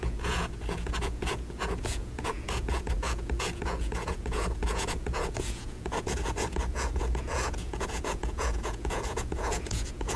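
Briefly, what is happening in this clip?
Pencil writing on sketchbook paper: a close, continuous run of short scratching strokes as words are written out by hand, over a steady low hum.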